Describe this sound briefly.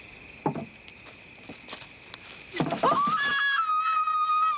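Night insects chirr steadily under scattered thuds.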